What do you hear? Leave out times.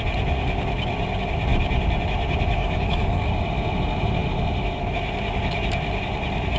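Steady rumble of wind and tyre-on-asphalt noise picked up by a camera mounted on a moving bicycle, with a faint steady hum over it.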